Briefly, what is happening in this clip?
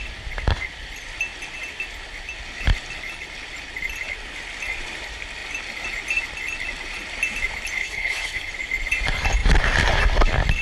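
Steady high-pitched chirring of insects, pulsing rapidly.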